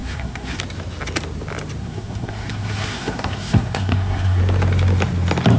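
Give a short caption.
Utility knife trimming the edge of a leather insole tacked to a wooden last: faint small cuts, scrapes and clicks of the blade on the leather.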